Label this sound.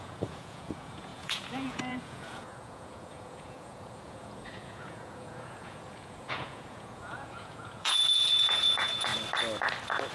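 disc golf basket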